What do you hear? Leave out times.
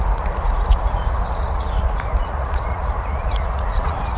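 Wind rumbling on the microphone of a handheld camera held out of doors, over a steady rushing hiss, with scattered small clicks and knocks.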